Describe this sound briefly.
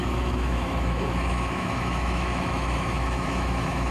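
Mobile crane's diesel engine running steadily while the crane holds and swings a suspended load, with a faint steady whine over its low drone.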